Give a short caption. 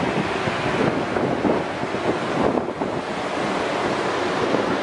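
Steady rush of wind and sea on the open deck of a ferry under way, with the wind buffeting the microphone.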